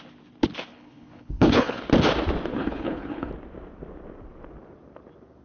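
Firework bangs: two sharp cracks a little over half a second apart, then two much louder blasts about half a second apart, whose echo rolls on and fades over about three seconds.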